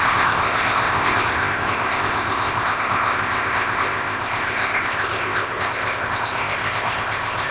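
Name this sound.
motorcycle engine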